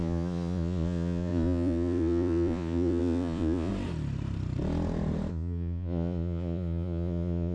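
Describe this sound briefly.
Motor vehicle engine running, its pitch rising and falling as it revs up and eases off several times.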